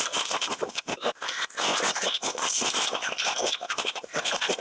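Close-miked chewing of whole garlic cloves: a fast, irregular run of crisp crunches.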